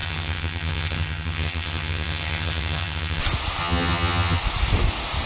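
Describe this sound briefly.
Fresh-cut potato fries sizzling steadily in hot vegetable oil, with low wind rumble on the microphone.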